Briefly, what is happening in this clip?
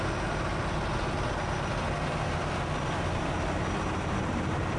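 Steady road-traffic noise with a constant low hum from heavy truck engines.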